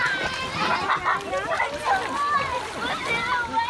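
Young children's voices calling and chattering over the splashing of feet wading through shallow river water.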